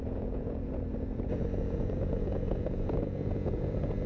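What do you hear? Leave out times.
Suzuki V-Strom 1000 XT's 90-degree V-twin breathing through an Akrapovič exhaust under way.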